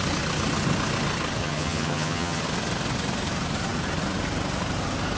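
A motor vehicle engine idling steadily under a constant hiss of outdoor noise.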